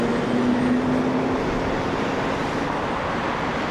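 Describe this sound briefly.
Tractor-trailer semi trucks passing close by.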